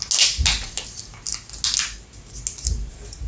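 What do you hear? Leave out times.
Thin plastic packet crinkling and clicking as it is handled and peeled away from sticky slime, in a few short sharp clicks with quiet between.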